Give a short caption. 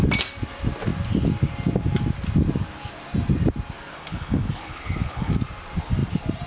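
Wind buffeting the microphone in uneven low gusts.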